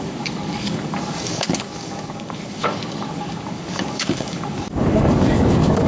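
Ties binding a coil of sail battens being cut with a knife, giving several sharp snaps and clicks as the ties part and the battens shift. A steady rushing noise grows louder about four and a half seconds in.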